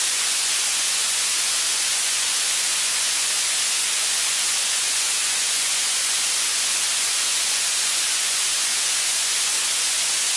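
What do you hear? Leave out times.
Steady static hiss, even and unchanging, strongest in the high end, with no other sound in it.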